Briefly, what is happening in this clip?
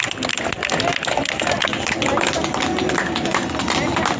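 A small crowd clapping.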